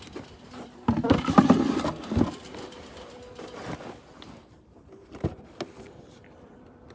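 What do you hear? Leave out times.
Handling noises as a beehive is worked.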